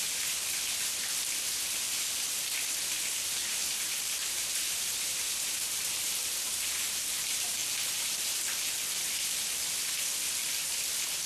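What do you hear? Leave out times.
Heavy rain falling steadily: a dense, even hiss of countless drops striking a surface, with no thunder.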